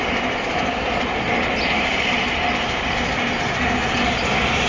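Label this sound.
steam locomotive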